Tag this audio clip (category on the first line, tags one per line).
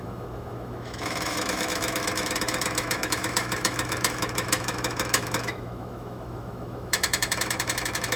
Sound effects > Objects / House appliances
heat
kitchen
metal
range
stove
stovetop
stress